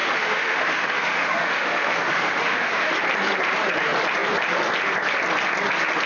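Audience applauding steadily: a dense, even mass of hand claps.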